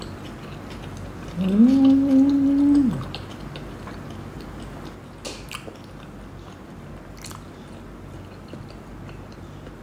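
A woman's closed-mouth "mmm" hum while chewing, rising in pitch, held for about a second and a half, then dropping away, about one and a half seconds in. A few faint chewing clicks follow.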